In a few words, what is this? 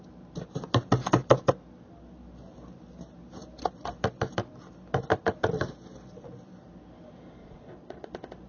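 cockatiel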